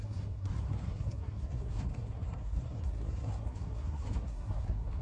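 Van driving along, its engine and road noise heard from inside the cabin as a steady low rumble.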